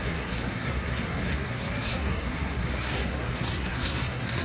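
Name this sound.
hair foil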